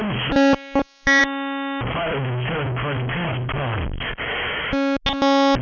Sound effects > Other
Glitch sounds with lyrics
How do you make your voice sound like mine? First, I use Audacity. Record your voice, then go to the tracks section at the top, click resample, and set the number to 8000 (make sure your recorded voice is selected). Then go to the effects section, click distortion and modulation, and select distortion. Set the output level to 93 and the distortion amount to 82 And voila, And repeat this last step exactly 3 times. your voice will sound like NULL!
old-time-radio, glitch, noise, loud